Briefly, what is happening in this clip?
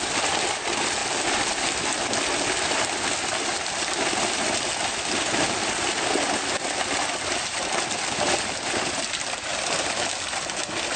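Hundreds of netted fish thrashing in the shallows, a steady dense splashing of water as they struggle in the drawn-in seine net.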